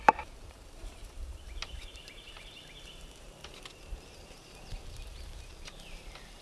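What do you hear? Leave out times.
Kitchen knife slicing cucumber and onion on a wooden cutting board: sharp knocks of the blade hitting the board in irregular runs.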